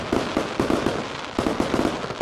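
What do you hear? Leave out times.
Fireworks barrage.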